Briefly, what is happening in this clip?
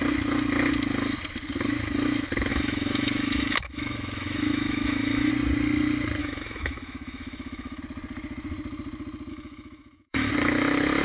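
Honda 400EX ATV's single-cylinder four-stroke engine running at trail-riding speed, with the quad's body rattling over the ground.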